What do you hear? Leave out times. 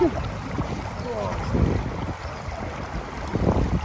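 Small waves washing over a sand and shingle shore.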